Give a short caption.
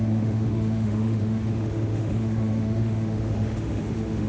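Outboard motor of a moving fishing boat running at a steady speed as a low, even drone, with water rushing along the hull.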